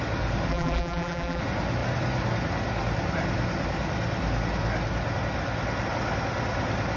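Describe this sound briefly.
Heavy trucks' diesel engines idling steadily.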